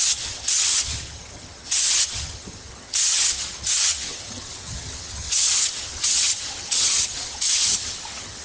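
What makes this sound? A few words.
compressed air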